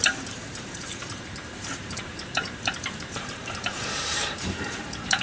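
Mackerel pieces crackling in sesame oil on a hot pan, a scattered run of small pops and spits over a faint hiss; the oil has raised the pan's heat so the fish fries noisily.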